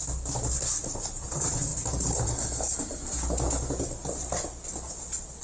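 Kittens' paws scuffling and tapping on cardboard as they play-wrestle: a faint, irregular patter of small scrapes and taps.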